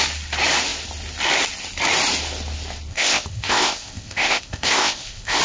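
Dry leaves and yard debris being raked or swept aside: an irregular series of rustling, crunching strokes, about one or two a second.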